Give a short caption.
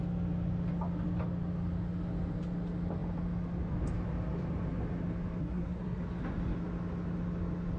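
Party boat's engine running steadily, a constant low hum over a rumble, with a few faint clicks scattered through it.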